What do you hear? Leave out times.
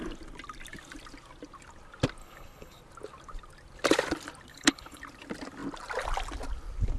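Small waves lapping and sloshing against shoreline rocks in uneven splashes, with a few sharp clicks.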